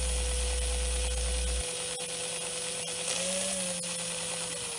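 Electric motor and gearing of an American Flyer 3/16-scale steam locomotive chassis running its drive wheels free, a steady whine over a whirring hiss. The pitch lifts slightly a little past three seconds, then winds down as power is cut near the end.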